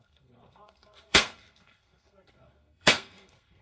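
Two .22 LR rimfire rifle shots about a second and three quarters apart, each a sharp crack with a short tail.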